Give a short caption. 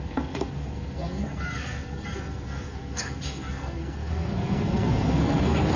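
Rear-loader garbage truck's diesel engine idling.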